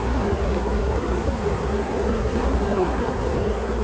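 Caucasian-Carniolan honeybees of an opened hive buzzing in a steady, even hum; the colony is quite calm.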